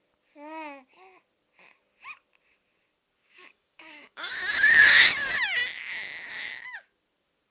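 Baby babbling in short wavering coos, then a loud, breathy squeal lasting a couple of seconds from about halfway through.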